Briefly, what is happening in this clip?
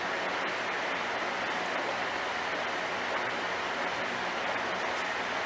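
Steady, even hiss of water running in a fish tank, with a faint low hum underneath.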